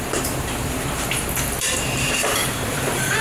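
A few light knocks and clinks of a metal pot and kitchen utensils as bacon fat is scooped off, over a steady low hum.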